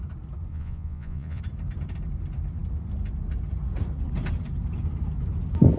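Low road rumble inside a moving car's cabin, with light scattered clicks and rattles. A single loud thump near the end.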